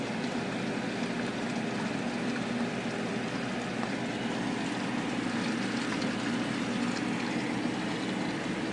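Steady bubbling and trickling of water from the aquarium's filters.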